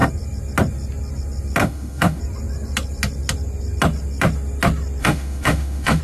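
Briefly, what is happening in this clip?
Sharp striking blows: a few scattered strikes.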